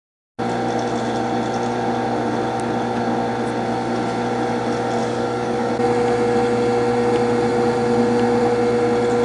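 WEN 4210 10-inch benchtop drill press with a 3.2 amp motor, running at its lowest belt speed of 600 RPM: a steady hum made of several held tones, starting about half a second in. One tone grows a little louder about six seconds in.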